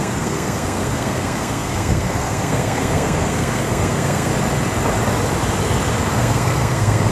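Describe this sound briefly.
Street traffic.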